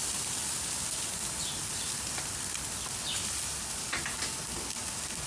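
Shell-on prawns sizzling on a gas grill's grate: a steady hiss with occasional crackles.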